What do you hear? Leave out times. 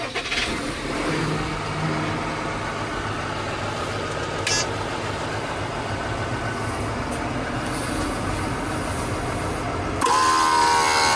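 A 2015 Case IH Magnum 220 tractor's six-cylinder diesel is started.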